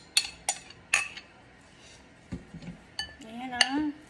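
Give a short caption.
Metal spoon clinking and scraping against a glass bowl while scooping diced raw fish out into another glass bowl.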